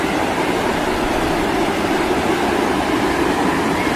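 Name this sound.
waterfall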